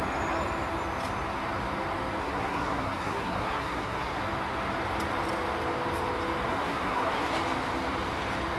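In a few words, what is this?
traffic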